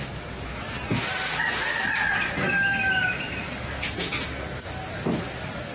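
A rooster crowing once, starting about a second in and lasting around two seconds, followed by a couple of short sharp knocks.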